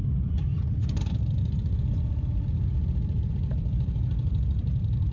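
Motorcycle running on the road, a steady low rumble, with a brief clatter about half a second in.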